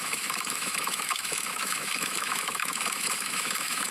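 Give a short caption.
Wood logs burning in a fireplace, crackling steadily: a dense run of quick pops and snaps over a soft hiss.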